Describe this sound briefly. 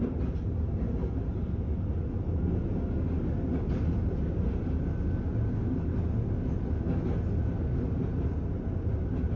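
LM-99AVN tram heard from inside the passenger cabin while running along the track: a steady low rumble of wheels on rails, with a few sharp clicks scattered through.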